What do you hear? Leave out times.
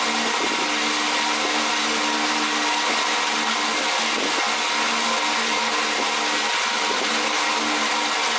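Steady machine hum over a constant hiss.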